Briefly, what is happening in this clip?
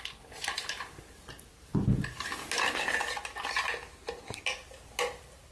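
Irregular plastic clicks, taps and rattles of a toy steam train's plastic tender being handled while its battery compartment is unscrewed and its cover taken off with a small screwdriver.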